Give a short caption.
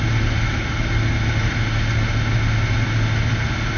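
Air Tractor 502's PT6A turboprop engine and propeller running steadily, heard from inside the cockpit as the plane rolls along a dirt strip.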